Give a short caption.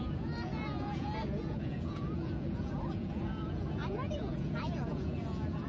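Airliner cabin noise while taxiing: a steady low drone from the jet engines.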